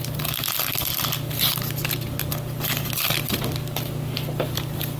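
Foil wrapper of a Magic: The Gathering booster pack crinkling in irregular short bursts as it is handled and opened, over a steady low hum.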